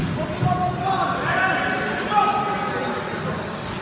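Voices of spectators and coaches calling out in a gym, with a sharp thud right at the start.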